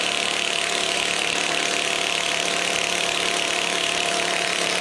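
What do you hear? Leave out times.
Modified garden tractor engine running hard at a steady speed while pulling a weight-transfer sled in a garden tractor pull.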